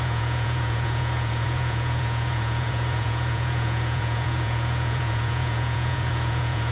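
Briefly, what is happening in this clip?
A steady low hum with an even hiss and a faint constant high tone, unchanging throughout.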